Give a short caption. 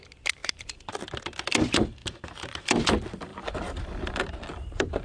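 Sharp clicks and snaps of hands-on range work, cartridges being pressed into a pistol magazine and a staple gun fixing a cardboard target.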